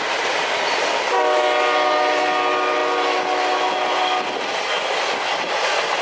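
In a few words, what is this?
freight train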